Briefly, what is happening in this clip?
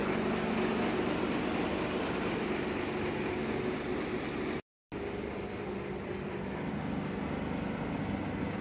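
Ashok Leyland 1616 truck's diesel engine idling steadily.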